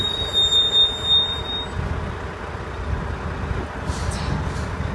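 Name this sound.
truck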